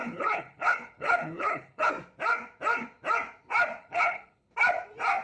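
German shepherd barking at a cat: a rapid run of about fifteen loud barks, two or three a second, with a short break about four seconds in.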